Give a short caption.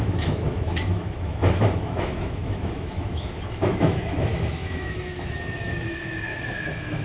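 Sotetsu 20000 series train heard from inside the car: wheel-on-rail rumble with a few sharp rail-joint clacks.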